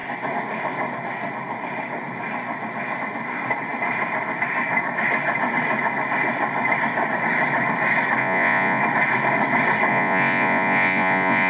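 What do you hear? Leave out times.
Steam train running, a dense steady rumble that grows steadily louder as it approaches and passes close by.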